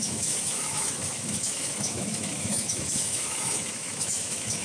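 Automatic facial tissue bundling machine and its conveyor running: a steady hiss with faint, rapid ticking.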